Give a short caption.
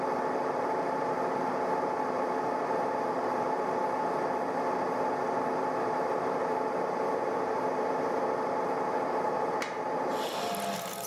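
TOS SN63B lathe running with a steady gear whine.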